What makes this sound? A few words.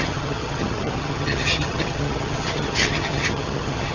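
paintbrush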